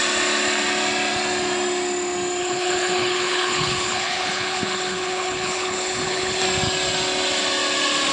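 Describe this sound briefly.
Mikado Logo 400 electric RC helicopter in flight: a steady high-pitched whine from its motor and rotors that swells and fades gently as it moves across the sky, with slow sweeping, phasing changes in tone.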